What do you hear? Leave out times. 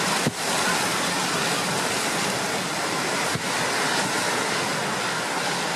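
Storm surf and gale-force wind: rough sea surging and breaking against a concrete breakwater as one steady, dense rush, with wind buffeting the microphone.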